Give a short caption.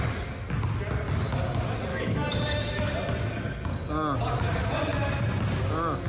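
A basketball bouncing on a hardwood gym floor during a pickup game, with players' indistinct shouts and chatter, echoing in a large gym.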